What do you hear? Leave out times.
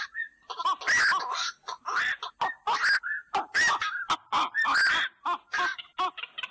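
Black-crowned night herons calling.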